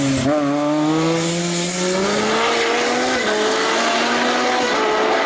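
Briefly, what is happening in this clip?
Lotus Exige race car's engine accelerating hard away.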